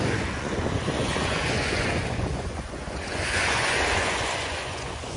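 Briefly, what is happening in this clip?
Small waves washing up on a sandy beach.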